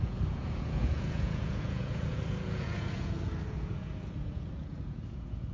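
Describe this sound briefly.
A motorbike passing along the road.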